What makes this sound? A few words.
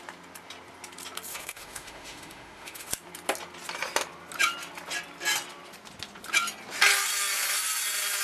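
miter saw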